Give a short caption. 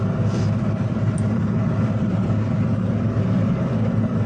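A towboat's outboard motors running steadily at low speed under the load of a boat on a tow line.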